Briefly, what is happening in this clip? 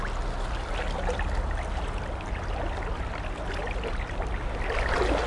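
River water flowing steadily over a shallow, rippled stretch close by: a constant rush of moving water.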